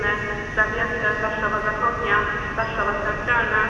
Recording from a train platform no. 4, close to the announcements speaker.
Recorded with DPA 4560 on Tascam DR-100 mk3.